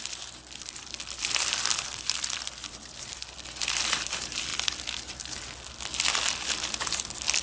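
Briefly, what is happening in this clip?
Foam-bead slime (floam) squeezed and kneaded by hand, its beads crackling and crunching in repeated swells.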